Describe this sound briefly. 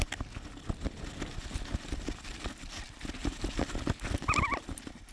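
Irregular knocking and rattling of a Thrill Ravage 4.0 hardtail mountain bike on rough, dry dirt trail, over a low rumble of wind on the camera's microphone.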